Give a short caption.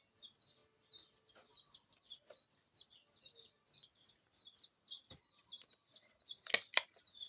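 A handheld office stapler clicking shut through folded banana leaves, with the stiff leaves rustling as they are handled, in two spells.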